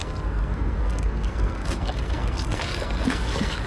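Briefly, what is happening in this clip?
Water lapping against a small inflatable boat under steady wind rumble, with scattered light knocks.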